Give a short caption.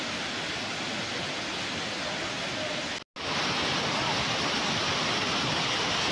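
Waterfall rushing steadily as it cascades down a sloping rock face into a pool.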